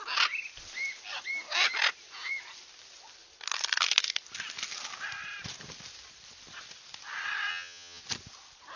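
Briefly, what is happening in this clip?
Blue-and-gold macaw biting and chewing at a green coconut.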